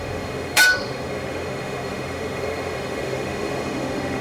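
A single sledgehammer blow on a steel seismic strike plate, a sharp metallic clang with a short ring, about a second in. It is the seismic source strike that sends a shear wave down to the cone for a seismic CPT reading. A steady machine hum runs underneath.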